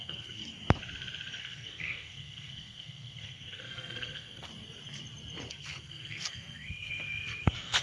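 Crickets chirping in a steady high trill, with two sharp knocks, one about a second in and one near the end.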